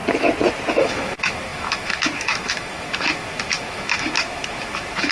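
Keys of a Casio fx-82MS scientific calculator being pressed one after another: about a dozen soft clicks at an uneven pace, keying in a multiplication.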